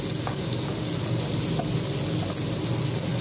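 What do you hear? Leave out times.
Onion, garlic and tomato sautéing in hot oil in a frying pan: a steady sizzle with scattered small crackles, stirred now and then with a wooden spatula.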